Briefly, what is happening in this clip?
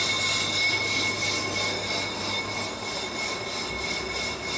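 Lathe facing a brake disc: the cutting tool squeals steadily against the spinning rotor in a loud, high-pitched ringing screech.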